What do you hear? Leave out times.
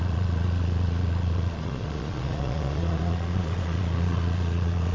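Motorcycle engine running under way.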